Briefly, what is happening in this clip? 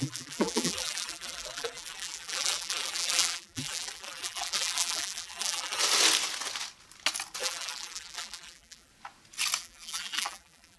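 Thin clear plastic bag crinkling and rustling as a glass electric kettle is pulled out of it and unwrapped. It comes in loud stretches with brief pauses and a few light knocks.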